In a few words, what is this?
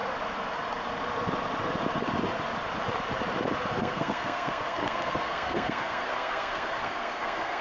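ambience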